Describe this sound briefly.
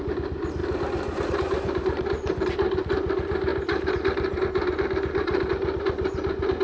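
Yamaha Mio Sporty scooter's single-cylinder four-stroke engine idling steadily, with the rough noise from the CVT that the mechanic puts down to the kick-starter pin rubbing against the pulley shaft.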